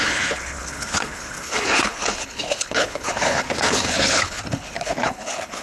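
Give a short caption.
Hands unboxing.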